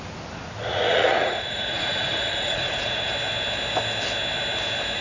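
Phoenix 2K2 sound card in a Bachmann large-scale Shay playing a simulated steam effect through the model's speaker: a burst of hiss about half a second in, then a steady hiss with a high whine over it, and a single click a little later.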